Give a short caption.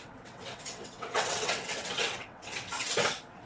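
Raw mutton pieces being mixed with spices in a bowl: repeated scraping and clinking against the bowl.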